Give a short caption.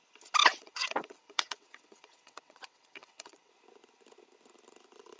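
Light clicks, knocks and scrapes of kitchen handling: a metal skewer and baked donut holes against a cast-iron donut-hole pan and plates.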